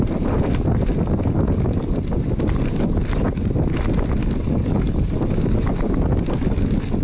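Wind buffeting the microphone as a mountain bike descends a rough dirt and rock trail at speed, with the tyres rumbling over the ground and the bike giving many small rapid knocks and rattles.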